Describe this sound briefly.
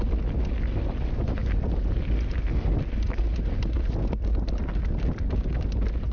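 Heavy wind buffeting on an action-camera microphone, with a mountain bike's knobby tyres crunching and rattling over a loose, rocky trail throughout.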